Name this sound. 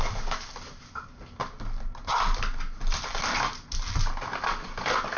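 card pack wrapper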